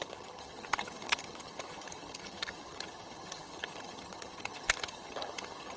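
Campfire crackling: a steady hiss with sharp pops from the burning wood every second or so, the loudest about four and a half seconds in.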